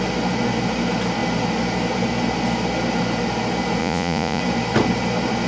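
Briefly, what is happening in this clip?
A steady mechanical hum with several fixed tones, like a motor or appliance running without change.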